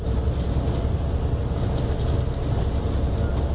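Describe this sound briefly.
Steady low rumble of a bus's engine and road noise heard from inside the moving bus.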